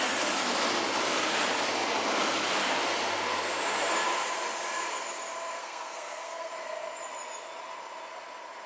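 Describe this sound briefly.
Trains passing through a station at speed.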